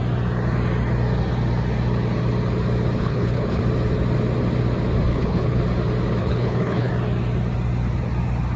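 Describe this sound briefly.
Kleemann MS 13 Z mobile screening plant running, with a steady low engine drone as its conveyor belt moves.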